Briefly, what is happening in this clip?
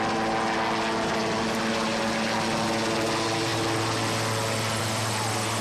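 Helicopter flying low overhead, its rotor and engine noise loud and steady.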